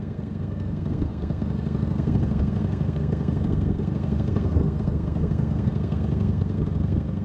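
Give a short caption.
A motor vehicle's engine idling steadily in street traffic, a constant low drone.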